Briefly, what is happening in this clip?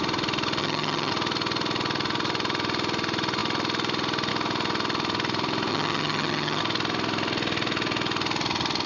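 Small boat engine running steadily and loud, close by, as the boat moves through floodwater.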